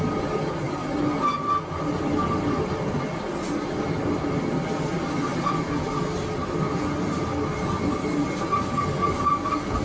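Large engine lathe running, spinning a long forage harvester rotor shaft: a steady mechanical rumble with a thin high squeal that comes and goes, briefly louder about one and a half seconds in and again near the end.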